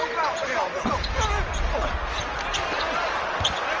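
Basketball game sound on a hardwood court in an arena: the crowd's steady noise, with sneakers squeaking and the ball bouncing as players drive and scramble under the basket. Short high squeaks come mostly in the first second and a half.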